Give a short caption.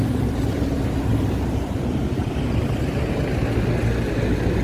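Street traffic: vehicle engines running and passing as a steady low rumble, with no single event standing out.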